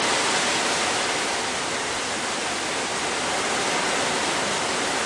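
Heavy rain pouring down in a thunderstorm: a loud, steady hiss of rainfall.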